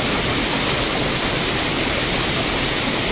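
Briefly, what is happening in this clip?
Steady rush of shallow river water flowing and rippling.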